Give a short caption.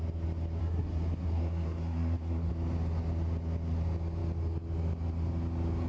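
Cessna 172 Skyhawk's piston engine and propeller in cruise flight, a steady drone heard from inside the cabin.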